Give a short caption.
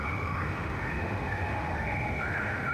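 A flock of birds chirping together.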